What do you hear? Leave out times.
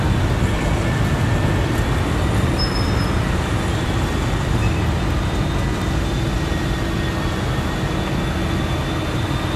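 Motor grader's diesel engine running steadily under load as its blade pushes and spreads loose gravel, with gravel grinding along the blade.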